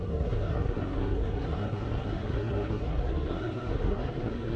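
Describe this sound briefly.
Suzuki V-Strom 650 XT's 645 cc V-twin engine running steadily while riding a dirt farm track, its note shifting a little up and down with the throttle.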